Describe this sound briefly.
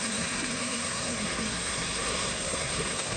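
Mercruiser 3.0L inline four-cylinder marine engine idling with a ticking noise, whose cause the owner does not know.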